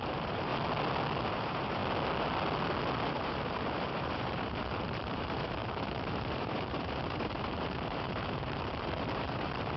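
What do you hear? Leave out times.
Loud, steady rush of wind and engine noise in an open-cockpit biplane in flight, the slipstream blasting over the microphone.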